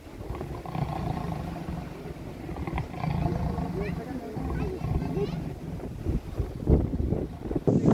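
A leopard caught in a steel trap cage growling, in uneven bouts. About seven and a half seconds in, a louder stretch of men's voices and commotion takes over.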